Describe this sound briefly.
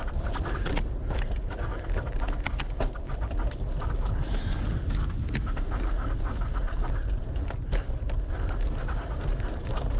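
Mountain bike being ridden along a dirt trail: heavy wind buffeting on the microphone, tyre noise, and frequent clicks and rattles from the bike over rough ground.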